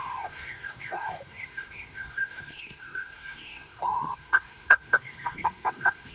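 Animal calls: several drawn-out rising-and-falling cries and many short high chirps, with a quick run of chirps about two thirds of the way in.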